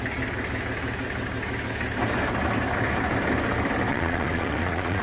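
Massey Ferguson tractor's diesel engine idling steadily, close by.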